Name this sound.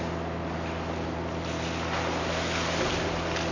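swimmer splashing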